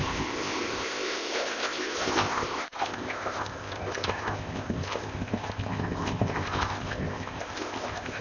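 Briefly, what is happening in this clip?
Seashore noise: a steady rush of surf and wind buffeting the microphone.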